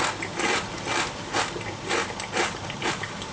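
A mouthful of cauldron-cooked jalapeno cheddar potato chips being chewed, crunching about twice a second.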